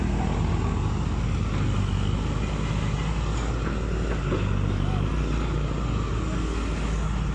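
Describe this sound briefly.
Hitachi UH07-7 hydraulic excavator's diesel engine running close by, its note stepping up and down as the boom and bucket work.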